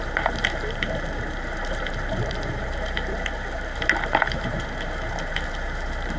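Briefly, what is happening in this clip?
Underwater reef ambience: a steady hiss with a low hum under it, and scattered sharp clicks.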